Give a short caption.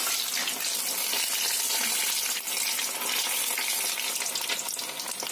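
Masala-marinated fish deep-frying in hot oil: a steady, dense crackling sizzle.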